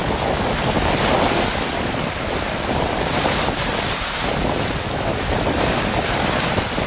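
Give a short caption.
Gusty wind blowing on the microphone, over the sound of choppy lake water washing in small waves.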